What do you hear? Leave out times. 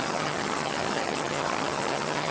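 Small mountain trout stream rushing over rocks and little ledge cascades: a steady, even rush of water. The stream is running high with rain and snowmelt.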